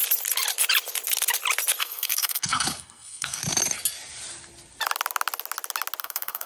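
Small hand shovel digging into dry, stony soil: rapid gritty scrapes and crunches, with a short break about two and a half seconds in.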